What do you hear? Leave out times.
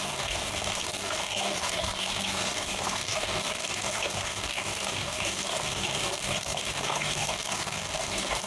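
Water from a garden pond's water feature pouring and trickling into a fish pond: a steady splashing made up of many small splashes.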